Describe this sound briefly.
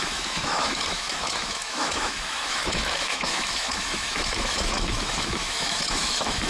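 Mountain bike ridden down a steep, rocky dirt trail: tyres rolling over dirt and rocks, with frequent knocks and rattles from the bike over the bumps. The noise is loud and continuous.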